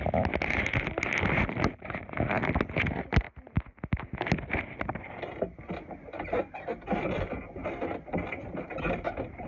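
Handling noise and wind buffeting on a phone's microphone as it is carried while bouncing on a trampoline: a continuous rustling and scraping broken by many irregular knocks.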